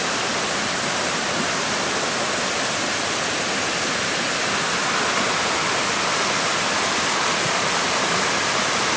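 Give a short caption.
A forest stream rushing, a steady even wash of water noise.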